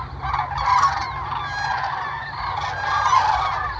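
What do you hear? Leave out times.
A flock of common cranes calling, many overlapping calls at once.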